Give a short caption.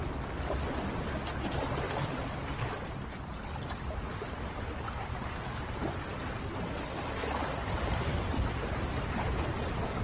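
Wind buffeting the microphone outdoors: a steady low rumble and hiss, with a few faint ticks.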